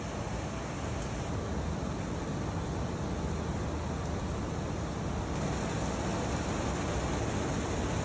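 Salt-refinery machinery running: a steady, deep rumble with a hiss over it, from the plant's motors and conveyor belts.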